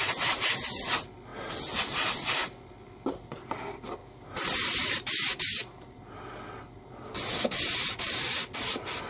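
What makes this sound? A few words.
airbrush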